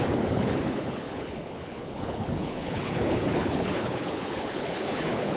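Ocean waves: a steady rushing wash that swells and eases.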